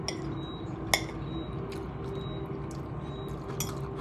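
A metal fork clinking against a bowl while eating: about five short, sharp clinks, the loudest just under a second in, over quiet room tone.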